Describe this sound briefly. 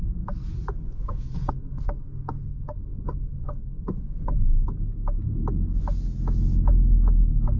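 Cabin rumble of the Citroen C4's 1.2 PureTech three-cylinder petrol engine and tyres on a city drive.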